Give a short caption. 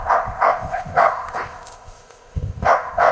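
A laika hunting dog barking at a young lynx it has treed, a hunting dog's bay holding game in a tree.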